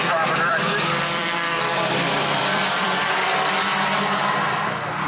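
A pack of small compact race cars racing on an oval, their engines running at speed in one continuous drone.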